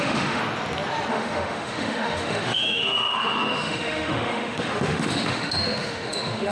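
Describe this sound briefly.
Indoor futsal play on a hardwood gym court.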